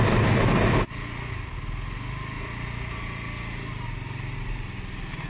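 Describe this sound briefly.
Honda CBR125R single-cylinder engine under way at road speed, buried in heavy wind noise on the microphone.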